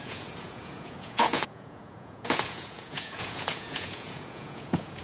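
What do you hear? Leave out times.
Bow shot at a deer.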